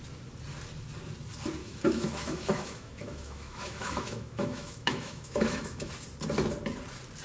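Wooden spoon stirring and scraping raw rice grains through melted butter in a ceramic-coated frying pan, coating the rice in the butter. The repeated, irregular scraping strokes start about one and a half seconds in.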